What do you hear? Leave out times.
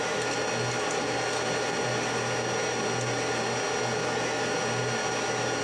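A steady mechanical hum with a faint high whine, which holds even throughout. A few faint light clicks come from hands working a bolted bracket on aluminium extrusion.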